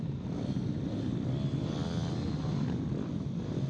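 Several 160 cc pit bike engines running on the starting grid, their revs repeatedly rising and falling as the riders blip the throttles while they wait for the start.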